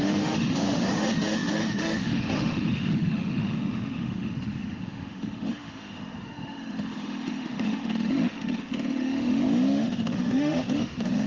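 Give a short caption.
KTM 300 XC-W two-stroke dirt bike engine running under throttle, its pitch rising and falling as the rider works the throttle.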